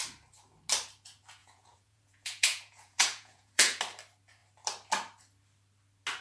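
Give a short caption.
Plastic mascarpone tub being pried open by hand: a string of sharp plastic clicks and crackles, about a dozen in irregular clusters, as the stiff lid and seal resist.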